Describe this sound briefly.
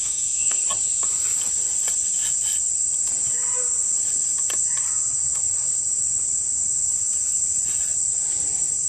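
Steady high-pitched insect chorus, unbroken throughout, with faint scattered rustles and ticks beneath it.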